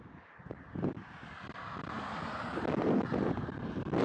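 A car going by on a two-lane highway, its noise building toward the end, with wind rumbling on the microphone.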